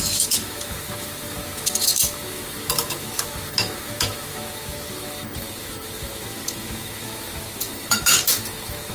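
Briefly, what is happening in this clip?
Metal kitchen tongs clicking and knocking against an earthenware donabe as a hamburger patty simmering in sauce is turned over.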